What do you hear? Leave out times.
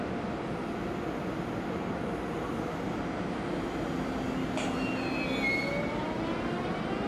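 Taiwan Railways EMU500 electric multiple unit pulling away from the platform.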